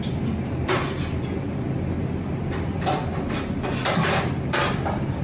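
A metal spoon knocking and scraping about five times while spreading burger sauce, the loudest a little past the middle, over a steady low background rumble.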